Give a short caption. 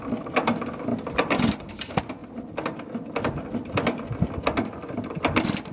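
Associated Chore Boy hit-and-miss gas engine of about 1919–20 running very slowly, with its gooseneck trip governor: a steady run of mechanical clicks and knocks from the engine as its flywheels turn, with a few louder strokes among them.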